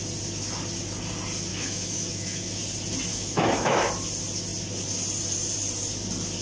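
Two short knocks about a third of a second apart, over a steady low hum and hiss.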